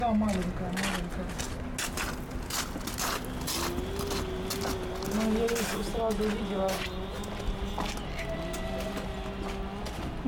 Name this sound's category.
Soundscapes > Urban